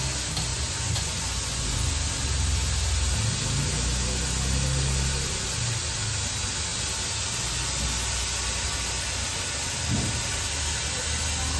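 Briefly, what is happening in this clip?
Steam iron fed by a 22-litre stainless-steel electric steam boiler, releasing a continuous jet of steam from its soleplate at full pressure.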